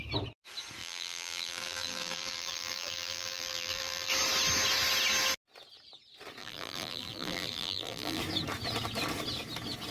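A brood of young chicks peeping continuously in a chorus of short, high cheeps. It is louder from about a half to five and a half seconds in, where a faint steady hum sits underneath.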